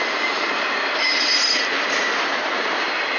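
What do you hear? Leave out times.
Freight train cars rolling past at steady speed: a loud, continuous rumble of steel wheels on rail, with high wheel squeals flaring up several times.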